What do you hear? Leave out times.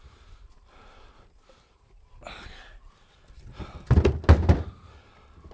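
Dry black locust firewood rounds being handled and stacked: a few hard wooden thunks and knocks as rounds drop onto the pile or the pickup bed.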